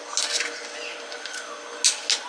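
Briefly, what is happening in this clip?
Scattered light clicks and taps of kitchen utensils handling food.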